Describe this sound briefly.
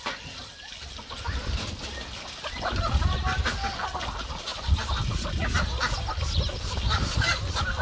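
A flock of domestic chickens clucking.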